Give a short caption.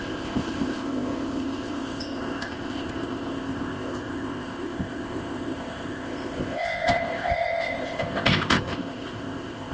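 Steady hum of an older MBTA Red Line subway train standing in the station.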